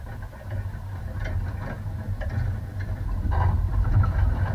Utena, Lithuania, a piece of rusty wire
remains of the fence-wire surrounding the abandoned soviet era basin. contact mics